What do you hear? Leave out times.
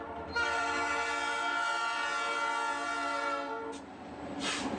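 A multi-tone train horn sounding in repeated long blasts over running-train noise.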